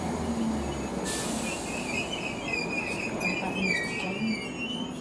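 Class 313 electric multiple unit heard from inside a carriage as it slows into a station: a steady running rumble, with high, wavering squeals from about a second in until near the end as it brakes. A short hiss comes just before the end.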